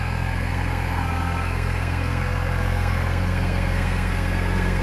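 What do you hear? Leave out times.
Tractor engine running while its front loader handles a log, the engine note shifting in steps as the hydraulics take load.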